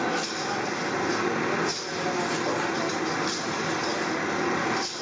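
Workshop metal-working machinery running: a steady, dense mechanical clatter that dips slightly about every one and a half seconds.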